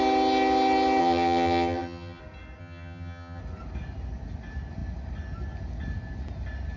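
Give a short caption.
Norfolk Southern diesel freight locomotive's multi-chime air horn sounding two long blasts.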